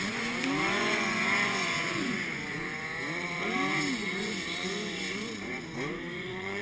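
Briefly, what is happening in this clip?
Yamaha four-stroke snowmobile engine, heard from on board while riding through deep powder.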